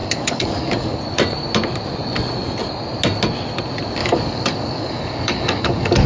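Torque wrench tightening a brake caliper bolt: scattered sharp ratchet clicks at irregular intervals, then a few low thuds near the end as the wrench is handled.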